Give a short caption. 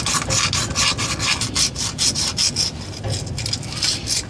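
Emery paper rubbed quickly back and forth on a corroded battery terminal, a run of fast scratchy strokes to clean off the corrosion.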